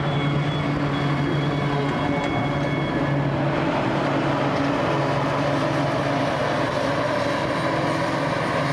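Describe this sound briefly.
Heavy farm machinery at work chopping grass silage: the diesel engines of a self-propelled forage harvester and a tractor with a tipping trailer running steadily under load.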